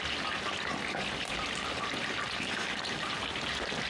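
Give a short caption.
Chicken wings deep-frying in hot oil in cast-iron Dutch ovens: a steady sizzle with scattered small pops.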